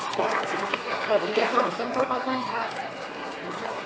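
Indistinct chatter of several overlapping voices: a crowd of photographers and onlookers talking and calling out at once.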